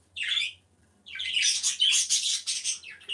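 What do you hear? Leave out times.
Birds chattering: dense bursts of high-pitched chirps and squawks that keep coming and going, with a few short breaks.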